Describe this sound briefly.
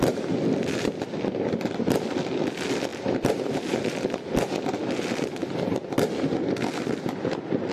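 Many fireworks going off at once in a constant barrage of bangs and crackling from rockets and firecrackers.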